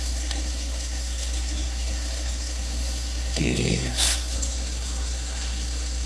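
Steady electrical mains hum picked up by the recording microphone, a low buzz with evenly spaced overtones. About three and a half seconds in, a brief faint voice sound and a short click.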